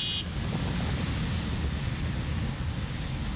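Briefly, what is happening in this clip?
Airbus A320's IAE V2500 jet engines running up for takeoff.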